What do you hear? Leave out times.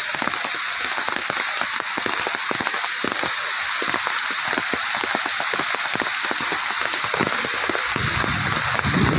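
Heavy rain falling steadily on wet paving and open lake water, an even hiss full of fine drop impacts.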